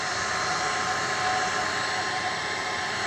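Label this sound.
hair dryer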